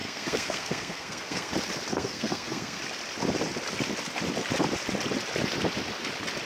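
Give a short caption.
Wind buffeting the microphone over rushing shallow surf, with boxer dogs splashing as they run through the water.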